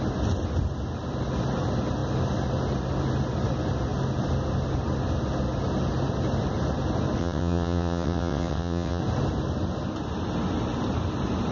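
Steady engine drone and running noise of an intercity coach bus, heard from inside the passenger cabin, with a constant low hum.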